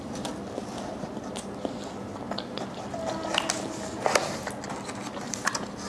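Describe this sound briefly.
Small clicks and crinkles of a clear plastic takeaway tray being handled and a flaky aloo paratha being torn apart by hand, with a few soft eating noises close to a clip-on mic.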